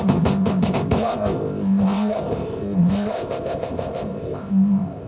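A car's engine and exhaust, revved up hard at the start and held at high revs with crackles, then let down near the end.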